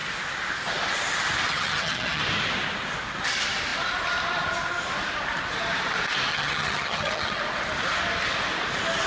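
Ice hockey play in an indoor rink: skates scraping on the ice under a steady rink din, a heavy thud against the boards about one and a half seconds in, and a sharp click of a stick on the puck about six seconds in.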